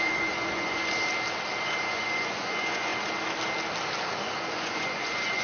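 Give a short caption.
Boeing 747-400 jumbo jet on final approach, its four jet engines running with a steady rushing noise, a high whine and a lower tone held through it.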